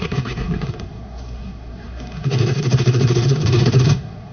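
Small dubbing brush scrubbed roughly back and forth over Antron dubbing on a hook in the vise: fast rasping brush strokes that ease off about a second in and come back harder from the middle until near the end. The brushing combs the dubbing ball out into a loose, tapered shell around the hook.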